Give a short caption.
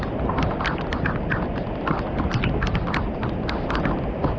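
Thunderstorm rain.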